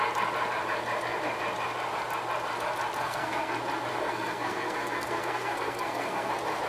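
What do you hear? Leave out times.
Model railroad freight cars rolling along the track across a trestle.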